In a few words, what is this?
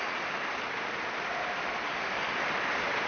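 audience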